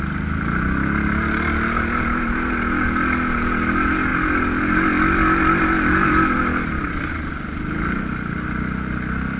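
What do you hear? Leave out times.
Kawasaki KFX700 ATV's V-twin engine running on board as it is ridden over a rough dirt trail, its pitch rising and falling with the throttle.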